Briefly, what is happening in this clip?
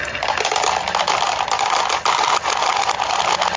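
Glass marbles rolling and clattering down a wavy-grooved wooden marble-run track, clicking against the wood and each other.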